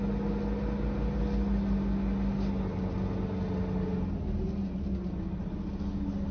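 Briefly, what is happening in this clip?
A 2004 Mercedes-Benz O500LE city bus under way, heard from inside its passenger cabin: a steady low drone with road rumble.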